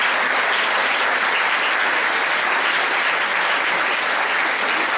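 Theatre audience applauding, steady sustained clapping.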